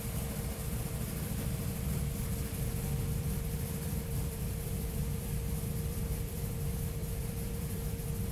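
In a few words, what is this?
V8 engine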